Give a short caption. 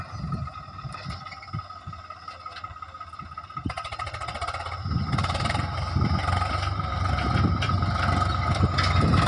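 Swaraj 855 tractor's three-cylinder diesel engine running steadily under load while pulling a tine cultivator through dry soil.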